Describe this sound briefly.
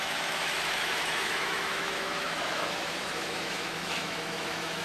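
Toyota SUVs driving slowly by on a dirt road.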